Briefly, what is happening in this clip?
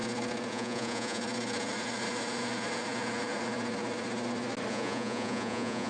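Clausing 12-inch lathe running steadily, spinning a cast iron wing nut casting.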